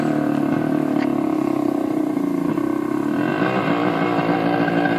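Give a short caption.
1975 Suzuki GT550 two-stroke three-cylinder motorcycle riding away. Its engine note drops and fades.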